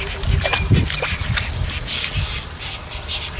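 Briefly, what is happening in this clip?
African wild dogs making their high, bird-like twittering calls: short chirps again and again.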